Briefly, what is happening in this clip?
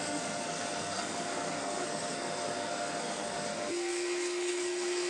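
Workshop vacuum motor running with a loud, steady hum while cleaning up acrylic chips.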